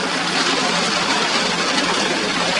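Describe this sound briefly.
Steady hiss of rain and wind.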